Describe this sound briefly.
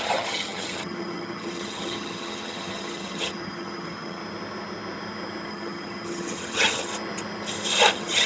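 Wood lathe running with a steady hum while a hand-held gouge cuts the spinning wooden handle blank down in diameter.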